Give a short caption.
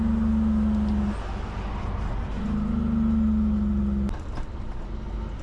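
Kenworth K200 cabover's Cummins diesel engine heard from inside the cab as the truck slows to low speed.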